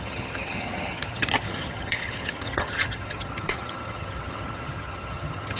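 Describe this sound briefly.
Trading cards and card packs being handled on a table.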